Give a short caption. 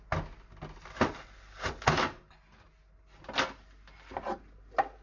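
Kitchen handling sounds: an irregular run of sharp knocks, clunks and clicks as things are moved, opened and set down, about fifteen hits scattered through.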